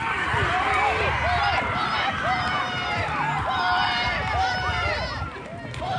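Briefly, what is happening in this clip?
Players and spectators at a softball game shouting and cheering, many voices at once.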